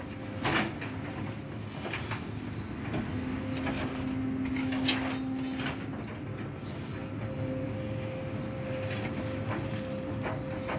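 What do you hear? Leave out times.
Sumitomo SH-300 excavator's diesel engine and hydraulics running under load, with a humming tone that comes and goes as the boom and bucket work.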